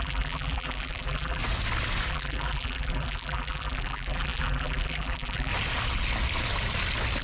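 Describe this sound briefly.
Water pouring and trickling steadily over a low, steady rumble.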